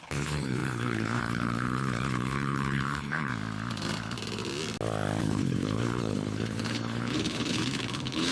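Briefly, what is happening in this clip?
A dirt bike engine revving up and down as it rides a dirt track, its pitch rising and falling with the throttle.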